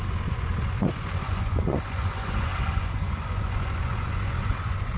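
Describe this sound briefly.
Dodge Ram's Cummins turbo diesel, a 5.9-litre inline-six, running at low speed with a steady low rumble as the truck crawls over rocks, with a few short sharp knocks along the way.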